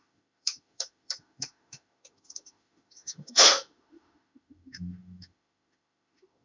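A run of light, sharp clicks, about three a second, then one short, loud burst of hiss about three and a half seconds in, and a brief low hum a second later.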